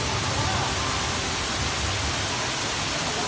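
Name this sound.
ambience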